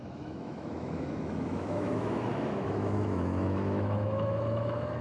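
Sur-Ron electric dirt bike pulling away and gathering speed: a motor whine that rises slowly in pitch over growing wind and tyre noise, with road traffic passing alongside.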